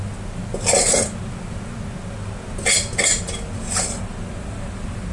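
A spoon scraping and knocking against a cooking pot while masala is spooned onto a layer of biryani rice: a few short scrapes, then a louder clatter near the end.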